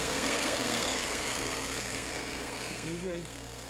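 Electric sheep-shearing handpiece running steadily as it shears a fleece, fading out gradually, with a brief pitched call a little after three seconds in.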